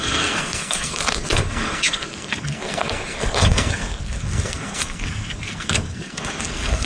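Filleting knife working a red emperor on a metal filleting table: irregular scrapes and clicks as the blade runs along the backbone and ribs, with taps of the knife and fish against the table.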